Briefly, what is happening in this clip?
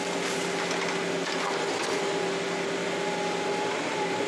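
Heavy-equipment diesel engine running steadily, with a hydraulic whine that wavers a little in pitch. Scattered sharp knocks and cracks of timber come as an excavator's log grapple works among felled logs.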